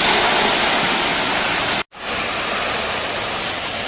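Steady rushing water on a flooded street, the noise of water churned through and splashed about on the waterlogged road. It cuts out for an instant about halfway, then resumes slightly quieter.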